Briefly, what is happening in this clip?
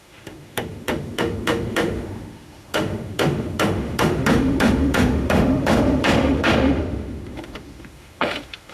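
Hammer driving nails into wooden boards.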